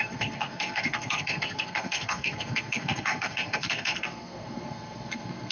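Typing on a computer keyboard: a quick run of key presses, several a second for about four seconds, then two separate clicks near the end.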